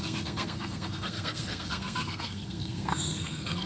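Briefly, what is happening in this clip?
A Rottweiler panting with quick, even breaths.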